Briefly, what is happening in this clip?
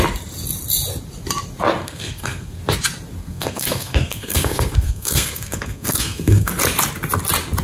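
Hands squishing, pressing and stretching soft slime, giving an irregular run of short sticky clicks and crackles.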